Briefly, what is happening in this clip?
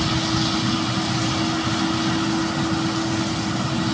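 Claas Tucano combine harvester working in the crop, its engine and threshing gear running steadily with a constant hum.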